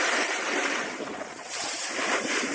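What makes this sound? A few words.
skis on snow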